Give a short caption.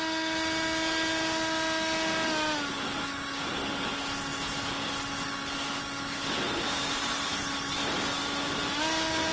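Electric motor and propeller of a Bixler RC plane, heard from the plane's own camera, with wind rush.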